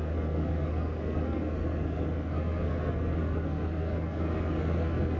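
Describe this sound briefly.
IVECO truck's diesel engine droning steadily with tyre and road noise, heard from inside the cab while cruising on a motorway.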